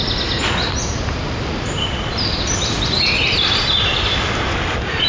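Several songbirds singing in woodland, with short high chirps and trills overlapping throughout, over a steady low rumble of breeze.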